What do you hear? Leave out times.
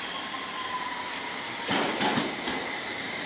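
London Underground S Stock train pulling into the platform and braking to a stop.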